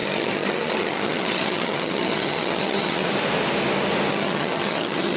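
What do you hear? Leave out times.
A Boeing 767-300ER's jet engines running at low taxi power: an even rush of noise with a steady low hum and a faint high whine.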